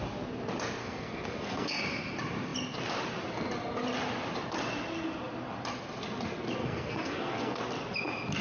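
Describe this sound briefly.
A badminton shuttle-feeding machine firing shuttlecocks and a racket striking them back.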